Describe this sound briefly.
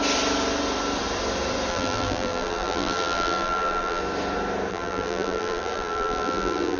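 Keihan electric train at the platform: steady machinery hum and rumble.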